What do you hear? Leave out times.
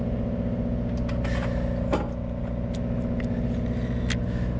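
A boat's engine running steadily at low speed, a constant low hum.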